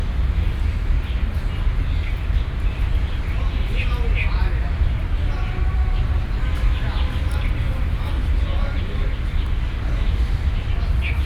Yangpu Park, Yangpu District - Birds sound
Sitting under a tree, Birds singing, Binaural recording, Zoom H6+ Soundman OKM II